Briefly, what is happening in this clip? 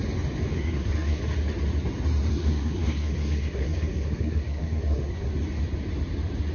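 Freight train of covered hopper cars rolling past: a steady low rumble of steel wheels on the rails.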